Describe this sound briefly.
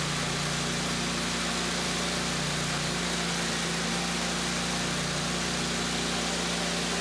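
Chain saw unit of a gas-powered yard saw, driven by a 20 hp Honda engine, running steadily while the chain bar cuts down through a stacked unit of lumber.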